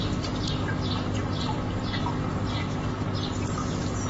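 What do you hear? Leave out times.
Outdoor ambience.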